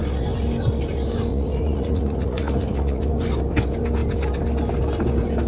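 Spatula stirring thick brownie batter in a stainless steel saucepan: soft scraping with a few light ticks against the pan, the sharpest near the end, over a steady low hum.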